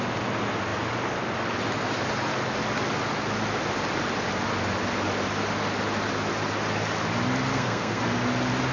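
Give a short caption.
Fast mountain river rushing over a stony bed and rapids, a steady water noise.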